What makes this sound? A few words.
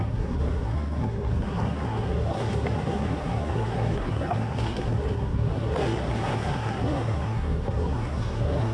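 boat engine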